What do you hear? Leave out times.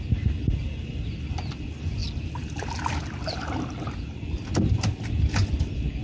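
A wet cast net being hauled by hand into a small boat: water splashing and dripping off the net, with several sharp knocks against the hull.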